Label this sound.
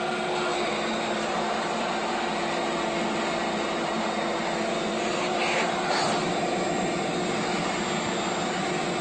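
vacuum cleaner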